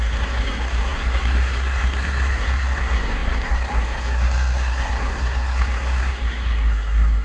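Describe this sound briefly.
Go-kart engine heard from on board.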